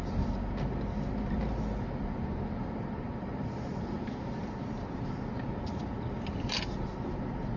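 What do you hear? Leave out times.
Car driving slowly, heard from inside the cabin: steady low engine and road rumble.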